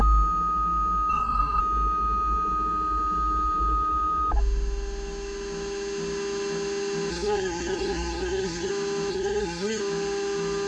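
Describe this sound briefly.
Milo V1.5 CNC mill cutting along the edge of an aluminium plate with a 6 mm end mill. The machine gives off steady whining tones that jump to a new pitch several times as the moves change, over a low hum.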